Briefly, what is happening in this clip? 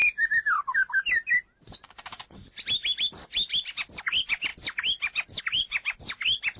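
White-rumped shama (murai batu) singing: a string of loud whistled phrases that swoop up and down, broken by runs of sharp clicking notes and a harsh rasping note.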